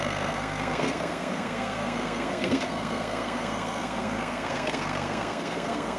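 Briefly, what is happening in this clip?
Caterpillar 424B2 backhoe loader's diesel engine running steadily as the backhoe works.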